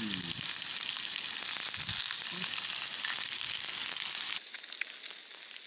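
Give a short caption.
Food frying in a hot pan: a steady sizzle with fine crackling pops.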